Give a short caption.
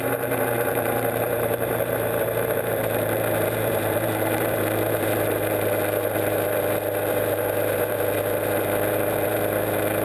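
Motorcycle engine running at a steady cruising speed under wind and road noise.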